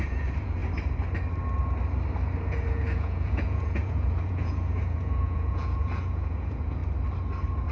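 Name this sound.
passenger train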